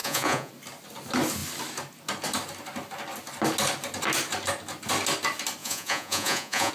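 Plastic side panel of a Sky+ HD box being handled and pushed onto the casing: irregular plastic clicks, knocks and scrapes.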